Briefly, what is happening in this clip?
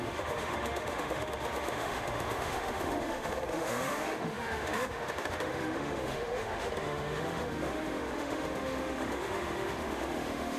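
KTM two-stroke TPI enduro bike engines revving in short bursts under load while climbing over rocks.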